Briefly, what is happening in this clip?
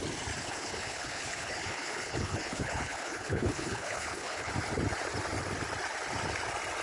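Water pouring from spouts in a stone wall and splashing steadily into a swimming pool. Occasional short low thumps.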